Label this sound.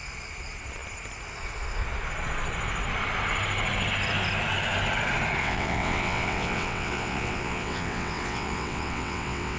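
water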